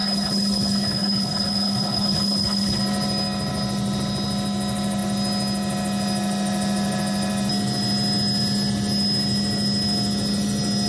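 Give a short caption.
Turbine helicopter heard from inside its cabin in flight.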